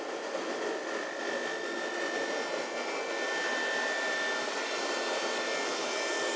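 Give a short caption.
Bavelloni straight-line glass edging machine running, its water-cooled grinding wheels working the edge of a glass sheet: a steady grinding hiss.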